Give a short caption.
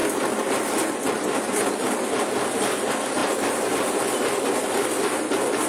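Dense, continuous rattling from the rattles of a large troupe of Mexican dancers, many rattles shaken at once, loud throughout.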